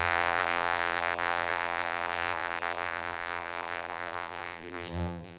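A large audience applauding, steady at first and then dying away near the end.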